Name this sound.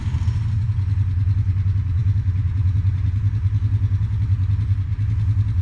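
ATV engine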